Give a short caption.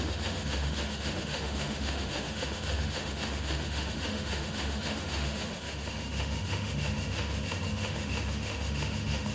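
Stuart D10 twin-cylinder vertical model steam engine running fast, its rapid exhaust beats merging into a steady rasping chuff over a low hum.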